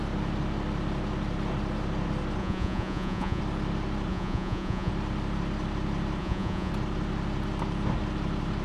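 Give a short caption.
Steady hum of the Audi Q7's 3.0-litre diesel engine idling, heard from inside the cabin, with a few faint clicks.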